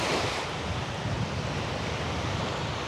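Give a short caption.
Black Sea surf.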